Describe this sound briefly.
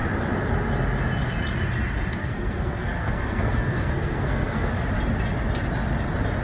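Railroad crossing bell ringing rapidly.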